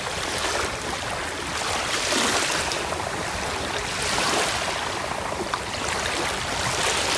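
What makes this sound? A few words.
waves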